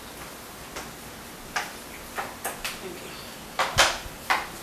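A person's mouth sounds: short, quiet clicks and smacks, sparse at first and coming more often from about two seconds in, the loudest a little before four seconds.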